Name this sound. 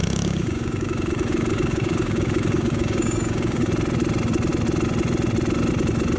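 dirt bike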